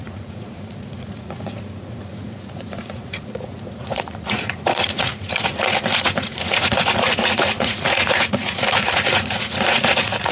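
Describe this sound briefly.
Hands squeezing and kneading slime, giving a run of small crackling pops and sticky squelches that start faint and grow denser.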